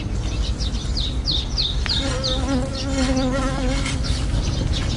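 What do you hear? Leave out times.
Summer garden ambience: small birds chirping and insects buzzing.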